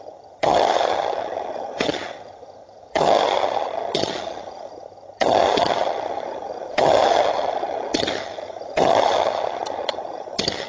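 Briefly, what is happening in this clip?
Aerial fireworks bursting overhead in a steady series.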